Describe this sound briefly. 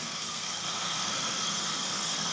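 Large vertical band saw running and cutting through thick wooden blocks: a steady hissing saw noise over a low machine hum, with a few short knocks of wood being handled.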